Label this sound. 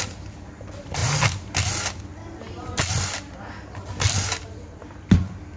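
impact driver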